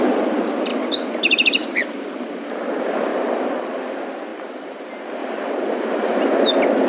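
Birds chirping: a short run of quick repeated high chirps about half a second in, and another near the end, over a steady background hiss.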